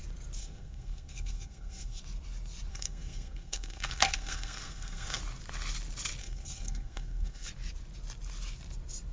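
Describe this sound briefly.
Hands crushing and squeezing crumbled gym chalk and cornstarch in a heap of loose powder: dense, continuous crunching and crackling.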